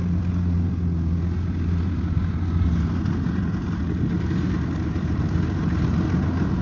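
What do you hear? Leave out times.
Kubota rice combine harvester's engine running steadily with a constant hum and the rattle of its cutting and threshing gear while harvesting rice.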